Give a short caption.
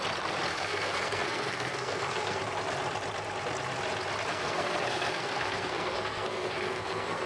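Outboard motor running steadily as the boat moves along, mixed with the rush of water along the hull.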